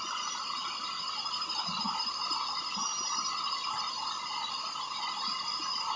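Steady night-time insect chorus: a continuous shrill buzz with several steady high tones layered over it.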